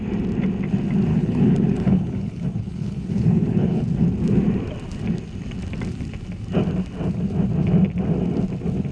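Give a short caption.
Flowing water heard through an underwater camera.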